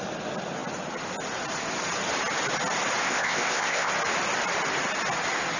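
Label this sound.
audience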